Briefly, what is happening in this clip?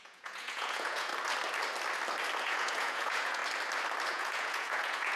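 An audience applauding.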